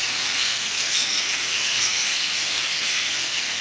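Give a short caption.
A large migrating flock of birds calling all at once.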